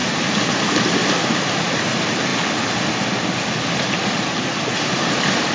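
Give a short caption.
Steady wash of sea surf on a rocky shore.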